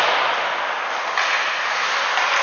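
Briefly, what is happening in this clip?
Ice hockey play in a rink.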